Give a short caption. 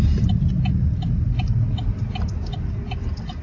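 Low road and engine rumble inside a moving GMC's cabin.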